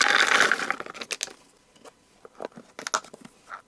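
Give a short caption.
Close-up handling of hamster-snack packaging and clear plastic storage boxes: sharp clicks of the boxes' snap-lock lids being unlatched and closed, crinkling of snack packets, and several short pours of dried snacks and seeds into the boxes.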